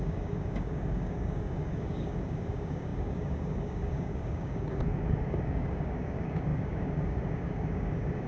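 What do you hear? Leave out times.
Steady cabin noise of a jet airliner in flight, from the engines and the air rushing past the fuselage, with a low steady hum under it. A few faint clicks come through.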